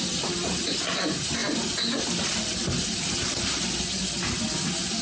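Steady rushing water noise in a kitchen, with a few light clicks of food and packaging being handled and a single knock about three seconds in.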